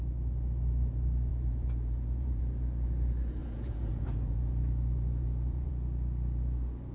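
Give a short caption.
Tractor-trailer truck's engine running steadily, heard inside the cab as a low drone.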